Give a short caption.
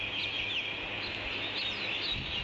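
Osprey chicks peeping and chirping steadily during feeding, a dense run of rapid, high-pitched notes, with a few short falling calls now and then.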